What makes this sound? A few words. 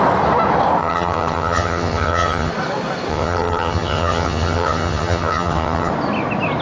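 goose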